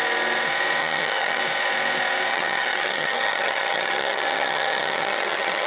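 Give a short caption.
Meade ETX-80 telescope's motorised GoTo mount slewing on its own to an alignment star.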